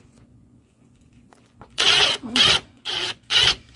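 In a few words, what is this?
impact driver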